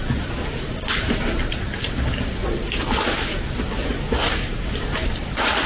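Close-up eating sounds and a thin plastic bag crinkling in short bursts about a second apart as a hand reaches in for pishmanie, the loudest crinkle near the end.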